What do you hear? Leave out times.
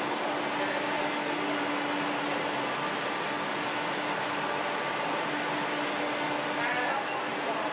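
Steady, loud hiss of water spray quenching a large steel shaft as it turns through an induction-hardening coil, the water flashing to steam on the red-hot steel, with a low steady hum underneath.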